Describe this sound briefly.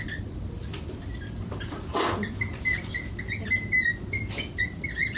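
Dry-erase marker squeaking on a whiteboard as it is drawn in many short strokes.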